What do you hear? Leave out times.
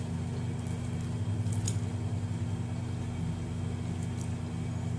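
A steady low machine hum, with a few faint clicks and taps now and then from fish and rice being picked apart by hand.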